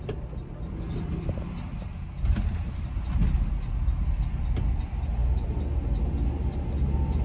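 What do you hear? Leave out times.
Coach bus on the move.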